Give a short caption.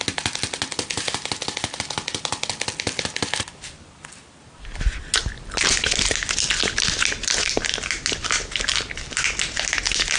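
Dry chili flakes pouring and being shaken out of a plastic tub onto a plate, making a dense crackling patter.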